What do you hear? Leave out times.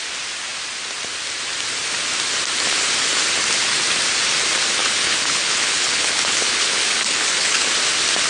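Steady patter of rain.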